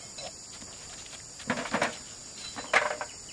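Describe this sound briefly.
Steady high chirring of insects, broken by five sharp knocks at irregular intervals, each a quick cluster of two or three strikes.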